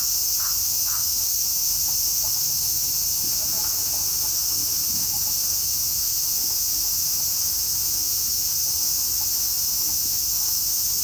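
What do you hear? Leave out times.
Steady high-pitched drone of cicadas in summer.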